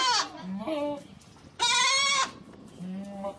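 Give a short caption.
Goats bleating.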